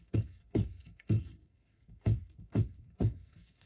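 Glue stick rubbed in quick strokes over a paper scrap lying on a cutting mat, about seven strokes in two runs with a pause of about a second between them.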